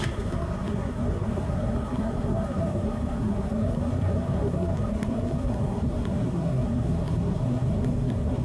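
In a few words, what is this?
drone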